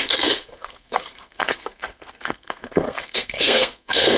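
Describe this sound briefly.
Close-miked eating: several long slurps of noodles in black bean sauce.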